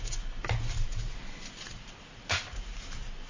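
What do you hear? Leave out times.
Foil trading-card pack wrappers being crumpled and torn, with scattered clicks and taps of cards being handled.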